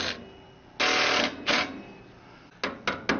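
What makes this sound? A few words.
drill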